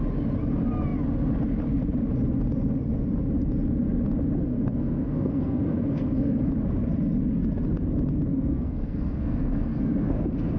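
Steady low rumble of wind buffeting a bicycle-mounted camera's microphone while riding at race speed in a pack of road bikes.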